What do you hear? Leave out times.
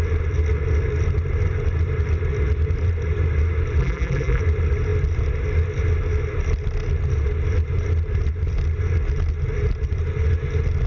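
Steady rumble of wind buffeting and road vibration, picked up by a camera mounted on a road bike's handlebars while riding along an asphalt path.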